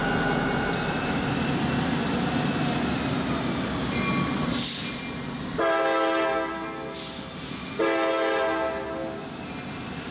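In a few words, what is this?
train horn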